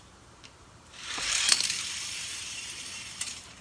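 Toy car rolling down a wooden board ramp raised on two blocks: a rolling rush that starts about a second in, peaks with a sharp click, and dies away over about two seconds.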